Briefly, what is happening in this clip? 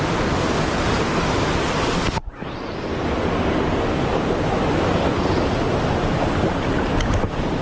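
Rushing water of a rocky jungle stream and small waterfall, a loud, steady wash close to the microphone, with splashing as a man swims.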